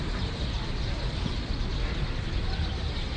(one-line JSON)
{"title": "Jiancheng Park, Taipei City - in the Park", "date": "2014-02-28 13:47:00", "description": "Afternoon sitting in the park, Traffic Sound, Sunny weather, Playing badminton\nPlease turn up the volume a little\nBinaural recordings\nSony PCM D100 + Soundman OKM II", "latitude": "25.05", "longitude": "121.52", "timezone": "Asia/Taipei"}